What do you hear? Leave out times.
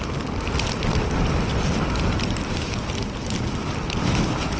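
Blizzard wind blowing hard across the microphone, a steady rushing noise with a low rumble, starting a moment in, as a column of snowplough trucks drives through the blowing snow.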